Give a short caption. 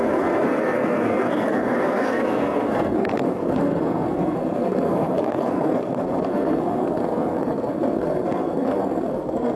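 Air rushing past the microphone on a Highlander light plane gliding with its engine off and propeller stopped: no engine sound, only wind.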